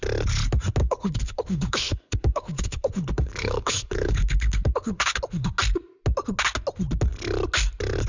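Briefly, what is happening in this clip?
Beatboxing into a handheld microphone: a fast, dense, all-by-mouth drum pattern of deep bass kicks, snares and clicks.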